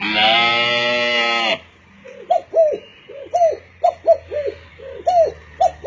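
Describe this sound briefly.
A man imitating animal calls with his voice.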